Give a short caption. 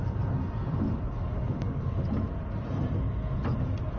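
Roller coaster train climbing its chain lift hill: a steady low rumble from the lift with a few sharp clacks here and there.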